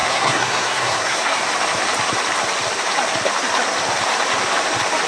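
Steady rush of running water, with indistinct chatter of people in the background.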